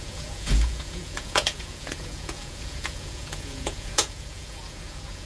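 Thump and a string of sharp clicks and taps from a plastic seasoning shaker being handled and its red cap worked open, over a low steady background hum.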